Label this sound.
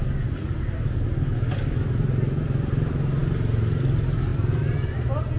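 engine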